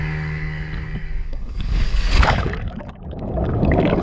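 A steady hum stops about one and a half seconds in, then a loud splash as a scuba diver drops from an inflatable boat into the water, followed by the rushing and bubbling of water around the submerged diver, building again near the end.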